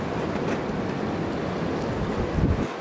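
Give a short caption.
Steady rushing of a mountain river.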